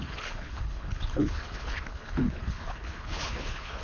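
Small waves lapping against a boat hull, a soft slap about once a second, over a low wind rumble on the microphone.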